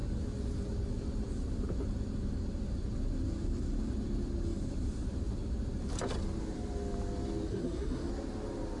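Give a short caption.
Steady engine and road noise from inside a car driving at low speed.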